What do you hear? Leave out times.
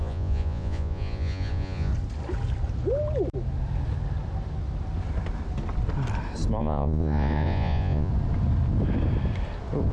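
Low rumble of wind on the microphone.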